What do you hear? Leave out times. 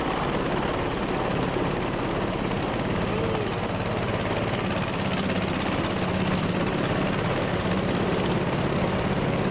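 Small tiller outboard motor on a flat-bottom jon boat running under way at a steady throttle, loud and close.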